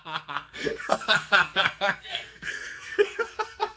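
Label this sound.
firecracker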